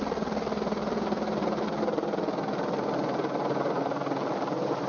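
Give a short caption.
Light turbine helicopter flying low overhead and hovering.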